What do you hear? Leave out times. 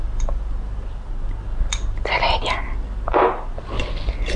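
Close-miked eating of raw sea urchin roe: wet chewing and mouth sounds in irregular short bursts, over a steady low hum.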